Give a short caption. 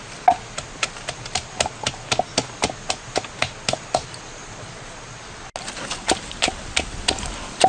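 Wooden pestle pounding garlic, green chilies and shallots in a clay mortar.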